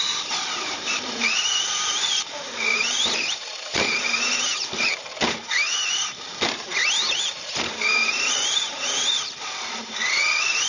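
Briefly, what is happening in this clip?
Radio-controlled truck's electric motor whining, its pitch rising with each burst of throttle and dropping off into the corners, over and over, with scattered knocks from the truck hitting bumps and the track edge.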